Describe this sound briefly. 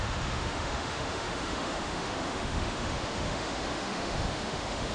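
Mountain waterfall pouring down over rocks: a loud, constant rushing noise that does not let up.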